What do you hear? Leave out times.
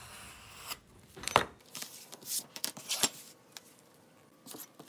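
Metal straight bar and steel ruler clinking and tapping as they are set down and lined up against leather on a cutting mat: a string of separate light clicks and knocks.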